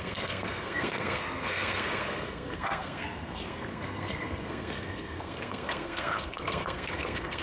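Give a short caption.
A dog eating from a stainless steel bowl.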